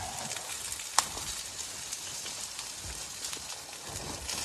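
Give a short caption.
Wood fire burning in a small portable tent stove with its door open.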